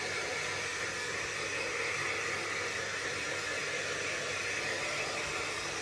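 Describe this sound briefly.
Handheld hair dryer blowing steadily on a small dog's wet fur.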